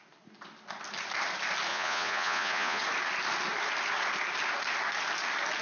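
Audience applauding. The clapping starts with a few scattered claps and swells into full, steady applause about half a second in.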